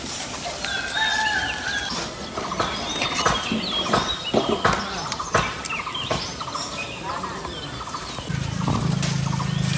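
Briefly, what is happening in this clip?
Chickens clucking, with twigs and leaves crackling and snapping as fruit is picked from the branches.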